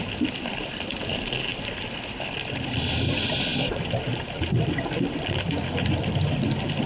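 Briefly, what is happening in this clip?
Scuba diver breathing through a regulator underwater.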